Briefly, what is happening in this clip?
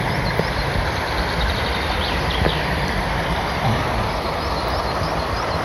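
Shallow forest stream running over stones, a faint steady rushing.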